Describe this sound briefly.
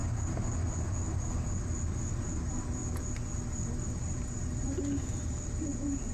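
Insects trilling: a steady, high, finely pulsing chirr with no break, over a low background rumble.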